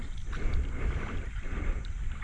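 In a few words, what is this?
kayak paddling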